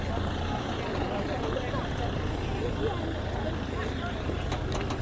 Ku Sloncu, Szczecin, Poland
Crowd at the cemetery.